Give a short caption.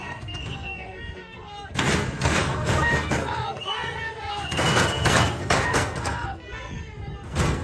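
Voices of spectators and children on a football sideline.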